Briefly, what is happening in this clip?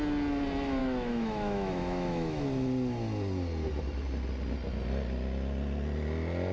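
BMW S1000RR inline-four with an SC Project exhaust, heard from the rider's seat.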